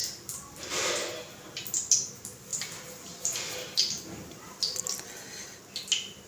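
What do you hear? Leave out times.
Hands squeezing and patting a soft mashed potato-and-bread mixture in a plastic bowl and pressing it flat on the palm: irregular soft pats and small clicks.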